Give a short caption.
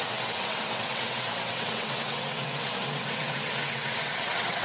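Monster truck engine running steadily at low revs as the truck drives slowly across a concrete arena floor and parks.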